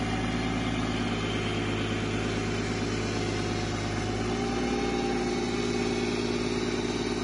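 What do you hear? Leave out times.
2000 Cummins ISC 8.3-litre inline-six turbo diesel running on a test stand. It idles.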